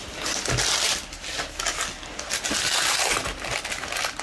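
Plastic bag and tissue paper packaging crinkling as a small leather card case is unwrapped by hand, in two main stretches of rustling.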